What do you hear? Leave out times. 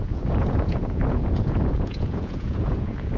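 Wind buffeting a helmet-mounted camera's microphone during a mountain bike ride, a constant heavy rumble with irregular rattling and crunching from the bike rolling over loose rocks.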